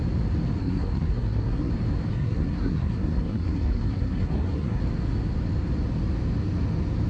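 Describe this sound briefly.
Steady, loud low rumble inside a jet airliner's cabin on approach to landing: engine and airflow noise heard through the window seat.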